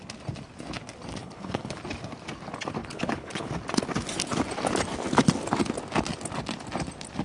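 Ridden horse's hoofbeats on a sandy arena, a quick irregular drumming that grows louder as the horse passes close by midway and fades as it moves away.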